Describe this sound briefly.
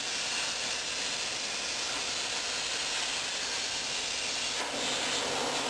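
Miller Spectrum 375 X-treme air plasma cutter on a CNC table cutting 0.040" aluminum sheet.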